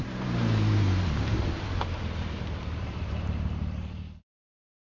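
BMW E46 330i's inline-six running through a Supersprint sport exhaust with both resonators deleted, rising sharply in pitch at the start, then falling in pitch as the car drives past close by. The sound cuts off abruptly about four seconds in.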